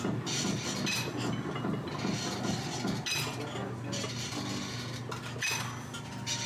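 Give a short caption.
Metal gym equipment clinking and clanking in the background.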